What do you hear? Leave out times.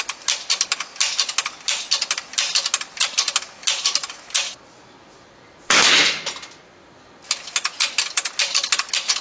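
Seneca Dragonfly Mk2 multi-pump pneumatic air rifle being pumped and fired.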